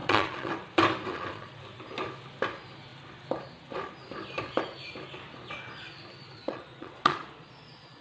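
Wooden spatula stirring thick, sticky rice-flour dough in a metal kadai, knocking and scraping against the pan in irregular knocks about one or two a second, loudest about a second in and near the end.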